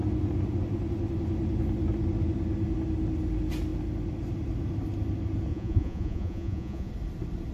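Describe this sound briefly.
Semi truck's diesel engine running and road noise heard from inside the cab while driving, a steady low rumble.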